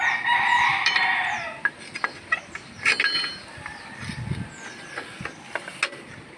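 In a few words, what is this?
rooster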